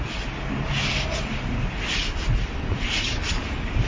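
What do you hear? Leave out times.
Footsteps of a person walking on a paved street.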